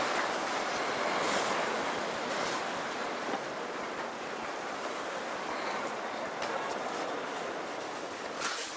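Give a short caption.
Busy city street ambience.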